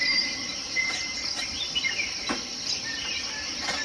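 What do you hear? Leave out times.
Birds chirping and singing, with stretches of fast repeated notes, over a steady high-pitched insect drone.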